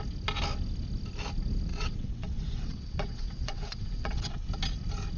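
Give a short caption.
Metal tongs raking through hot charcoal briquettes on a cast-iron Dutch oven lid.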